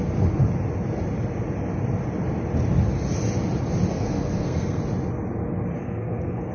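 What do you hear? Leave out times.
Steady road noise heard inside a moving car's cabin: a continuous low rumble of tyres and engine at highway speed.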